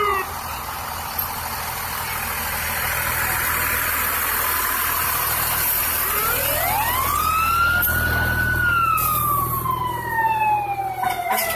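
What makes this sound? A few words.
siren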